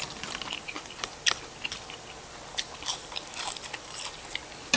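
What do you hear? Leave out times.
A person chewing fast food close to the microphone: faint, irregular wet mouth clicks, smacks and crunches, busier in a few short stretches.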